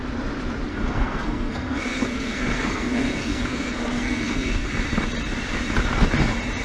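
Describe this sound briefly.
Santa Cruz Hightower C carbon full-suspension mountain bike rolling fast along a dirt singletrack: a continuous rumble of tyres and rattling parts.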